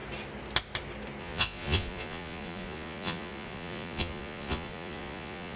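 Scattered sharp metallic clicks and clinks as bolts and hand tools are handled during a driveshaft carrier install, about eight of them at irregular spacing, over a steady low background hum.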